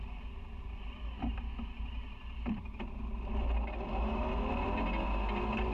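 Side-by-side UTV heard from on board, its engine running at low speed with a couple of sharp knocks and rattles over bumps, then accelerating about three and a half seconds in with the engine pitch rising.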